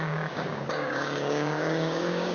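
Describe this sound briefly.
Rally car engine accelerating hard on approach.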